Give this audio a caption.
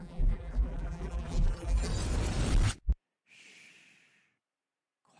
Speech > Conversation / Crowd
Internal Chatter.
Group, Chatter, Whisper